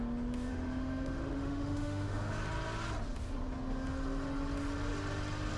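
Turbocharged Toyota Supra MkIV engine accelerating hard on a race track. Its pitch climbs, drops at an upshift about three seconds in, then climbs again.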